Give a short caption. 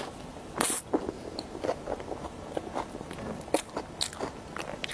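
Close-miked chewing of a soft green sponge cake with cream and fruit: many short mouth clicks.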